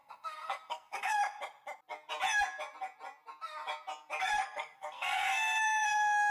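Chicken calls, some of them digitally altered: a series of short, repeated clucking squawks with falling pitch. About four and a half seconds in, one long call is held at a steady pitch.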